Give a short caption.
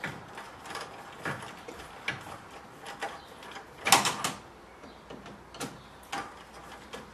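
Small irregular metallic clicks and knocks of a screwdriver turning screws out of a flat-screen TV's sheet-metal chassis, with a few louder knocks.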